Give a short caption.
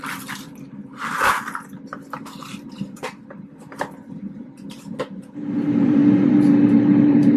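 Pasta bubbling in boiling water in a pan, with a spoon stirring and splashing.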